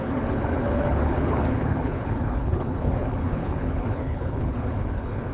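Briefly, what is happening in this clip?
A car driving slowly, heard from inside the cabin: steady engine and tyre noise.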